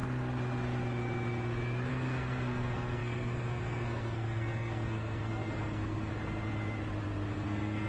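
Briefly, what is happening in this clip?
Yamaha Venture snowmobile engine running under way, loud and steady.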